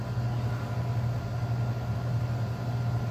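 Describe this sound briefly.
Steady low hum with a faint even hiss: background room noise.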